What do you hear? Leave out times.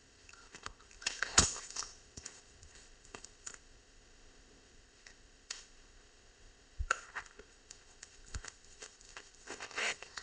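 Small plastic and glass cosmetic-style bottles and caps being handled and opened.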